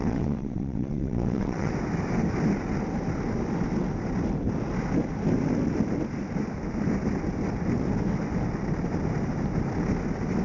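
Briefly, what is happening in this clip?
Wind rushing over the microphone of a camera mounted on the outside of a moving car, mixed with the car's road noise.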